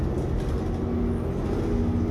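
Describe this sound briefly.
Inside a 2011 New Flyer DE60LF diesel-electric hybrid articulated bus under way: a steady low engine and road rumble with rattles and knocks from the body.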